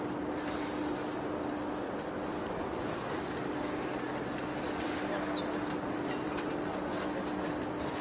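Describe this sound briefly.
Large metal lathe turning a heavy steel drum while its cutting tool takes a cut: a steady machine hum with one steady tone, overlaid by frequent small crackling clicks.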